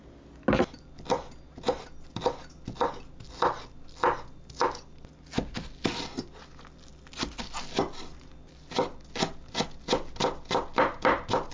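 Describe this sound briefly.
Kitchen knife chopping green onions on a wooden cutting board.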